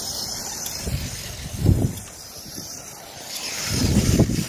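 Radio-controlled cars running in sand, with two louder low rumbling surges, about two seconds in and again near the end.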